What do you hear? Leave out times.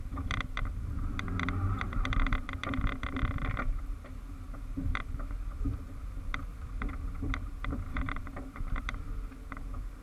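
Off-road vehicle's engine running low and steady while crawling over a rocky dirt trail, heard from inside the cab. Scattered knocks and clicks come through.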